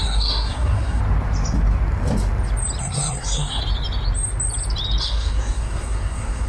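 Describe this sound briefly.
Small songbirds chirping and singing in short, scattered calls over a steady low background rumble, with a few faint clicks.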